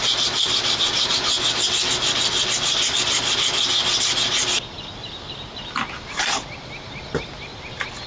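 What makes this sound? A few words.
hand sanding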